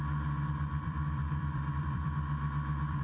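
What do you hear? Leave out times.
Electric motors and propellers of a multirotor drone buzzing steadily as it flies low, heard from the camera mounted on it.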